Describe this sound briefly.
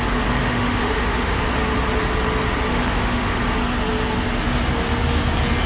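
Motor yacht under way: the steady drone of its engines over the rushing of wake water.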